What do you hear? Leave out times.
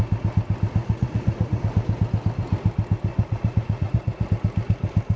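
Royal Enfield motorcycle engine running at idle with an even, rapid exhaust beat.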